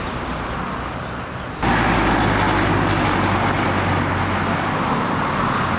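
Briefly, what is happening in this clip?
Short, sharp blasts of a hand-held whistle, blown as a command to stop and not cross.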